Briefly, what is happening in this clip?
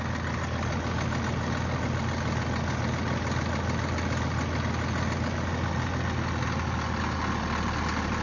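Cat D6 bulldozer's Caterpillar 3306 six-cylinder diesel engine starting.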